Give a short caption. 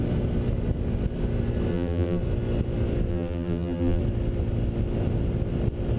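Honda Elite 80 scooter's small single-cylinder engine running under way, a steady engine hum over a constant rush of noise, picked up by a camera mounted on the front of the scooter.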